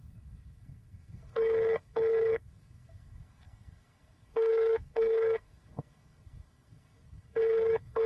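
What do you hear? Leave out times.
Phone ringback tone from a smartphone's loudspeaker while an outgoing call rings unanswered.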